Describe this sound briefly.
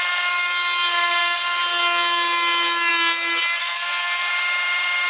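Oscillating multi-tool with a round saw blade running and cutting a lock mortise into a wooden door panel: a steady high buzzing whine that gets louder in spells as the blade is pressed into the cut.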